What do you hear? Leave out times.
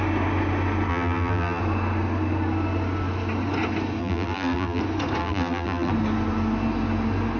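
Diesel engines of a wheeled excavator and farm tractors running steadily, with several sharp knocks as the excavator's bucket digs and dumps sand into a trolley.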